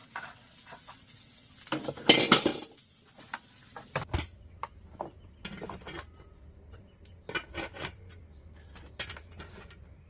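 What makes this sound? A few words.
dishes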